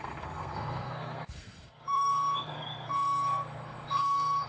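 A hiss like a truck's air brakes releasing cuts off sharply about one and a half seconds in. A truck's reversing alarm then beeps three times, about once a second, each beep about half a second long at one steady pitch.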